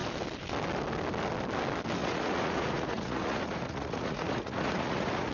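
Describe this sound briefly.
Wind rushing over the microphone of a camera on a moving motorbike.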